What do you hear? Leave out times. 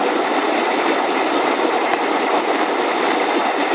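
Steady cabin noise of an airliner on its approach to land: the underwing turbofan engines running and air rushing past the fuselage, heard from inside the cabin. A few faint clicks stand out here and there.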